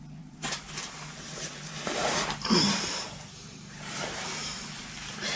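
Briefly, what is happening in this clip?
Gear oil running from the opened drain hole of a tractor's rear-axle final drive into a plastic bucket, as a fluctuating trickle.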